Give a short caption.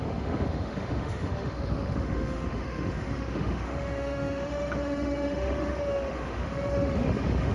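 Claas Scorpion 741 Varipower telehandler's diesel engine running under load as it drives with a full bucket of manure, with a whine that rises and falls.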